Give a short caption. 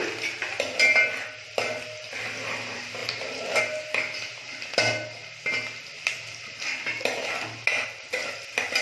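A metal spoon scraping and clinking against a metal pot while stirring chopped onion and bay leaves frying in oil, over a steady sizzle.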